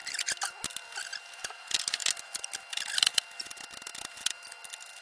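Scattered clicks, clinks and light rattles of hand tools and metal parts being handled while engine components are unbolted, coming in short clusters with pauses between them.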